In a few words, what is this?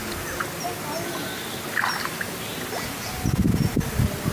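water splashing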